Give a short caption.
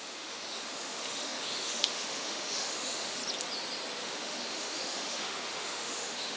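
Outdoor woodland ambience.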